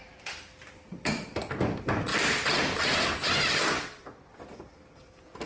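Cordless drill/driver running for about three seconds, its pitch wavering under load as it backs out a headlight mounting screw. A few sharp taps and clicks of the tool against the car's front end come just before and near the end.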